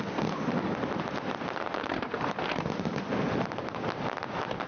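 Aerial fireworks shells bursting in rapid, continuous succession: a dense run of bangs and crackles with no let-up.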